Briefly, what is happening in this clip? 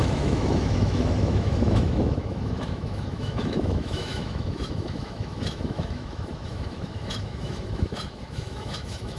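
Freight train of tank wagons behind a Class 60 diesel-electric locomotive rolling slowly through yard switches: a low rumble of engine and wheels with many clicks and clunks as the wheels cross rail joints and points.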